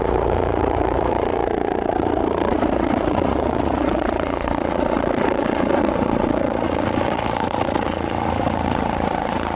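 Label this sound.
helicopter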